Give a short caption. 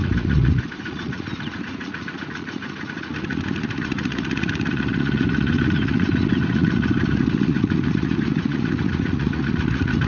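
Kubota two-wheel walking tractor's single-cylinder diesel engine running steadily, pulling a trailer loaded with rice sacks.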